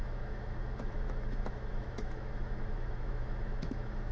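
Keystrokes on a laptop keyboard: a few scattered, separate key clicks as a short password is typed and confirmed, over a steady low hum.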